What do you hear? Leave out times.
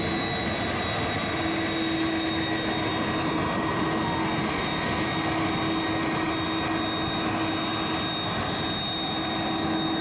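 Turbofan engines of a taxiing Airbus A330-300, the General Electric CF6-80E1s, running steadily at low taxi power. They make an even rush of noise with a steady high-pitched whine.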